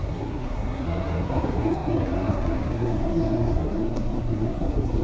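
An engine droning steadily, growing gradually louder, with a few short bird chirps.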